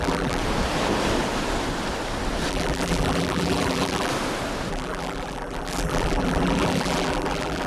Avinguda del Pantà, Sueca, Valencia, España - Mi Perelló
Grabación en la zona de la entrada al puerto en El Perelló en una zona rocosa cerca de unos faros mientras comenzaba a atardecer.
Comunitat Valenciana, España, 17 August 2020